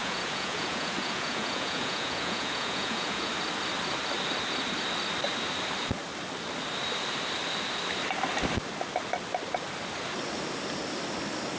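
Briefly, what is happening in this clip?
Steady rush of a flowing stream or waterfall.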